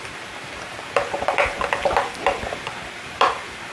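A utensil stirring thick ricotta dip in a glass bowl, clinking and tapping against the glass in irregular light taps that begin about a second in, with a couple of sharper clinks near the end.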